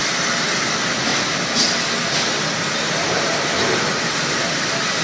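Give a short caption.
Horizontal metal-cutting band saw running, its blade sawing through a clamped metal bar: a steady mechanical drone of motor, wheels and blade.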